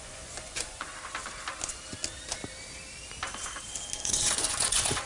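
Foil wrapper of a 2017 Chronicles Baseball card pack crinkling and tearing open, loudest in the last second and a half, after a few faint clicks of cards being handled.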